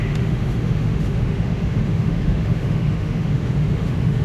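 Steady low background rumble, even and unchanging, under the pause in talk.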